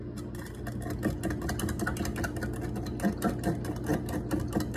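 A spoon stirring salt brine briskly in a glass measuring cup, clinking against the glass in a fast, even run of clicks, many a second, starting about half a second in.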